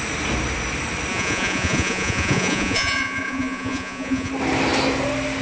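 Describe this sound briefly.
PS Waverley's three-cylinder triple-expansion steam engine running steadily.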